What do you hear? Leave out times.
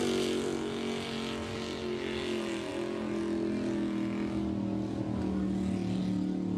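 Lifted 4x4 mud trucks' engines revving hard in a mud pit.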